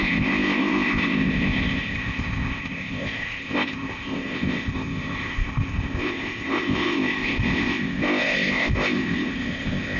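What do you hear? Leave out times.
Kawasaki KX250F motocross bike's single-cylinder four-stroke engine, heard from on board, revving up and down over and over as the rider works the throttle and gears.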